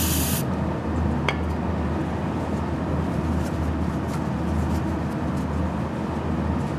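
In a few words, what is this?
aerosol spray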